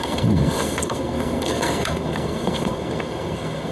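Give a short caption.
Hands working the plastic air filter housing of a Citroën C15 into place: light rustling and scattered small plastic clicks and knocks.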